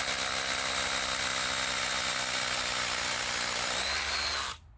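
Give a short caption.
Worcraft 20V cordless rotary hammer (CRH-S20LiT) drilling into a concrete slab with a masonry bit: a loud, steady hammering drone. Its pitch wavers briefly.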